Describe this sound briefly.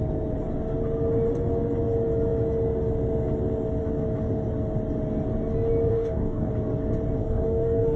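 Road sweeper running as it drives along, a steady whine over a low rumble that holds throughout.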